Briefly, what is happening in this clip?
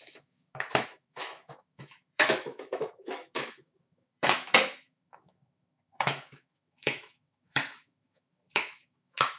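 Hands handling a tin box of hockey cards, its lid lifted off and set down and the tin and its contents shifted about. The result is strings of sharp clicks and knocks in quick clusters, with short pauses between them.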